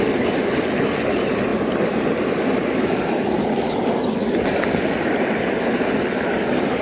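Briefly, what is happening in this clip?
Steady rush of creek water flowing over rocks.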